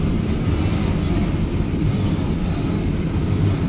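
CSX double-stack intermodal container train rolling past, a steady low rumble heard through the closed cabin of a car.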